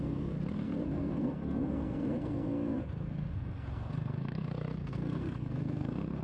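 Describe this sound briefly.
Off-road dirt bike engine ridden on a bumpy forest trail, its pitch rising and falling as the throttle opens and closes, with rattling of the bike over the rough ground.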